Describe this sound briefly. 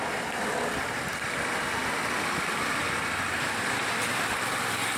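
Street traffic noise with a small hatchback, a Nissan Micra, driving close by.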